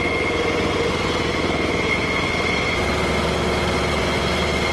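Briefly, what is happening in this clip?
Steady engine and machinery noise of flight-line ground equipment.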